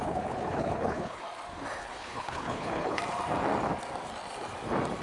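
Ice hockey skates scraping and carving the ice in a run of quick strides, a swish with each push, heard from a camera worn by the skater.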